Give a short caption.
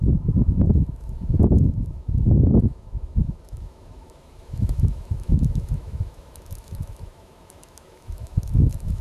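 Wind buffeting the camera's microphone in loud, irregular gusts.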